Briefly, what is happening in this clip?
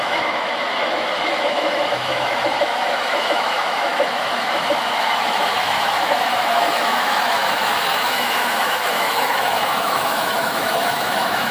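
LNER A4 Pacific steam locomotive 4498 Sir Nigel Gresley running through a station with its train: a steady rush and rumble of wheels on rail that gets a little louder as the engine draws level.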